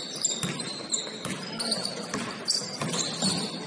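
Basketball bouncing on a gym floor during play: irregular thumps, the loudest about two and a half seconds in, with short high squeaks over the hall's background.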